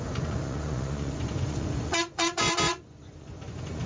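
A vehicle horn sounds three quick blasts, the last one longest, about two seconds in, over steady road and engine noise heard from inside a moving bus.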